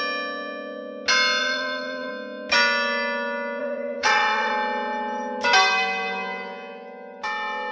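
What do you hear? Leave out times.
Tower church bells played by hand from a wooden-lever keyboard, each lever pulling a chain to a bell's clapper: a quick flurry of strokes.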